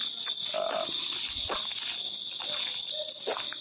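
Crickets chirring in one steady high drone, with irregular soft clicks and rustles of footsteps in dry forest undergrowth, and a brief low sound about a second in.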